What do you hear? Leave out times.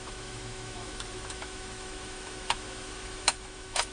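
Irregular light clicks, taps and scrapes of a small metal tool and fingers working on the metal shield of an opened PlayStation 4, over a steady low hum.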